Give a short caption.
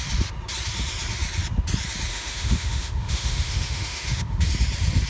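Airless paint sprayer gun hissing as it sprays paint onto a corrugated metal roof.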